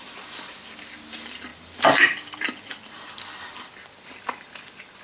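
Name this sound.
cutlery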